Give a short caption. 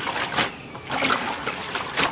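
Hands swishing and splashing freshly cut spinach leaves in a plastic tub of water, with water trickling and pouring off the leaves as they are lifted out.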